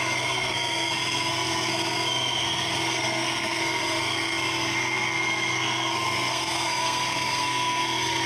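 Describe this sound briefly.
Electric motor running steadily under load, spinning a wooden disc fitted with magnets past a copper pipe coil: a constant hum with several steady tones.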